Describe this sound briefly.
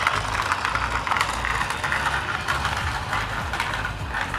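Small battery-powered RC toy cement mixer truck driving over rough concrete: its electric gear motor whirs and its plastic gears and wheels give a steady rattly clicking.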